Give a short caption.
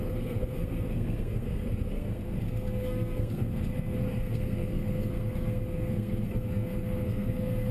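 John Deere 9770 combine running under harvest load, heard from inside the cab: a steady engine and threshing-machinery drone as it harvests corn.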